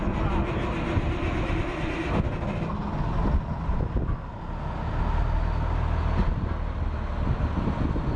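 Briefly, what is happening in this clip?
A Velocity 30 hovercraft's seven-blade, variable-pitch ducted propeller and its engine running at a steady speed: an even hum of engine tones with a fan rush.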